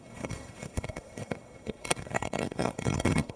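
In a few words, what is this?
food mixing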